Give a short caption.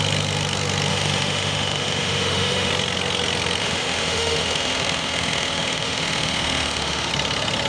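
Vintage farm tractor engine running steadily under load, pulling a weight-transfer sled down a dirt track.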